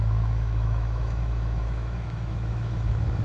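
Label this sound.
tractor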